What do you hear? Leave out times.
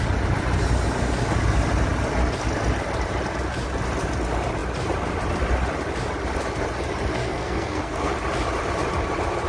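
Two motorcycles riding along a road, their engines running under a steady rumble of wind buffeting the microphone.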